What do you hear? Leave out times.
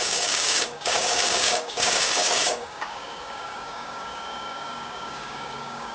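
Welding on the steel radiator core support.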